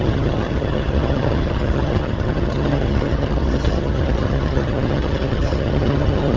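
Motorcycle on the move, heard through a helmet-mounted camera microphone: steady engine, wind and road noise with a strong low rumble.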